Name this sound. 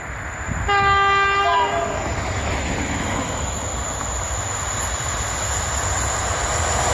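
passenger train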